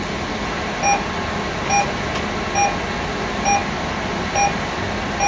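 Bedside vital-signs monitor giving short, faint, evenly spaced beeps, about one every 0.9 seconds: the pulse tone following the heartbeat picked up by the finger pulse-oximeter clip.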